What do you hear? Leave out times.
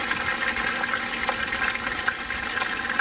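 Chicken thigh frying in shallow oil in a nonstick pan.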